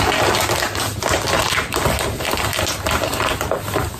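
Plastic mailer bag crinkling and rustling in irregular small crackles as hands pick and pull at it to get it open.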